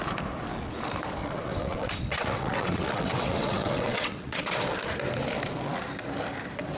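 Skateboard wheels rolling on rough concrete with a steady rumble. The rumble twice drops out briefly and is followed each time by sharp wooden clacks of the board being popped and landed in a flip trick, with lighter clicks scattered throughout.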